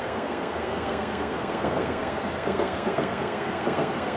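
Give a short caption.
A steady rushing noise throughout.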